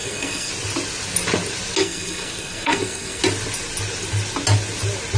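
A steel spatula clicking and scraping against a nonstick frying pan as a stuffed radish paratha is pressed and turned, with a faint frying sizzle underneath. There are a handful of sharp clicks, irregularly spaced.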